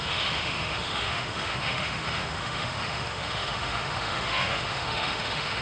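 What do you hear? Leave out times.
Many wild birds calling together: a steady stream of short chirps and sharp downward-sliding calls.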